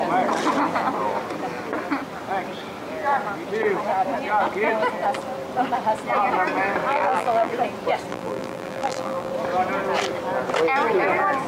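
Indistinct voices of people talking, too unclear to make out, with a few short clicks.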